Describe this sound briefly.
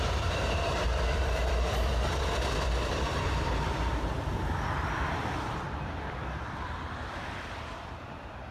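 Amtrak passenger train crossing a steel girder bridge.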